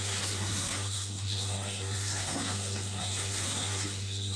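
Spatula stirring and folding thick cake batter in a plastic bowl: soft, irregular wet swishes and scrapes against the bowl, over a steady low hum.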